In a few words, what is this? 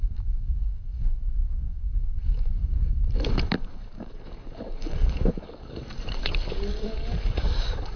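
reeds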